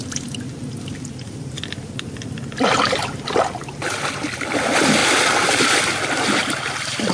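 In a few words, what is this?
water splashing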